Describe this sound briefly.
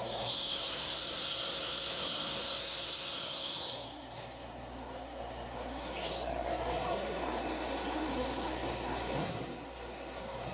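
Thermwood CNC router and its vacuum pump running with a steady hum.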